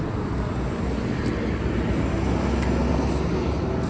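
Steady low rumble of street traffic, with a few faint ticks.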